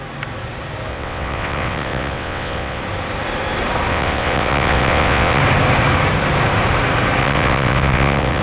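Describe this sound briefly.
A diesel coach bus's engine running as it manoeuvres and drives closer, growing louder.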